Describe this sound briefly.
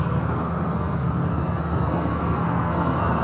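Construction excavation machinery working: engines running steadily with a low hum.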